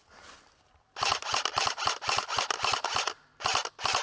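Airsoft rifle firing in quick bursts of sharp cracking shots. The shooting starts about a second in as a long rapid string with short breaks, then two short bursts near the end.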